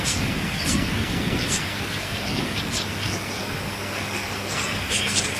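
Brown-headed honeyeaters at the nest giving short, high chips, several a second in loose clusters, over a low steady hum; a thin, steady high tone joins about halfway through.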